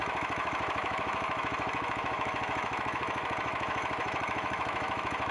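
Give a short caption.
Homebuilt band sawmill running steadily, its small gasoline engine driving the band blade through a log.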